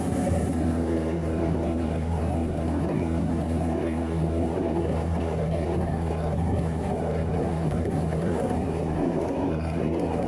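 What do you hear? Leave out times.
Light aircraft's piston engine and propeller running steadily at cruise, heard from inside the cabin.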